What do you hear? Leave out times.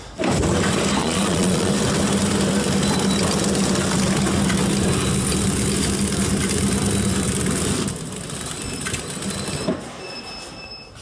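Horizontal flow wrap packing machine running, its flighted infeed chain and film feed clattering steadily over a low hum.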